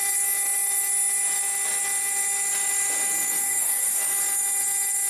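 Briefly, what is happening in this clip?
Stone CNC router spindle running at a steady high whine while its bit engraves a wet stone slab, over a rushing cutting noise.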